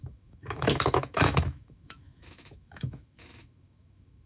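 Small metal craft items handled on a work table while a jump ring is opened: a quick cluster of sharp clicks and taps about a second in, then a few fainter clicks and rustles.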